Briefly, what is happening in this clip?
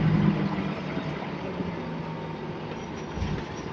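Scania L94UB Wright Solar bus heard from inside the saloon while under way: a steady diesel engine hum and road noise with small rattles.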